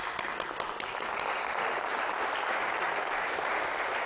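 Audience applauding: separate claps in the first second or so fill out into dense, steady applause that eases off slightly near the end.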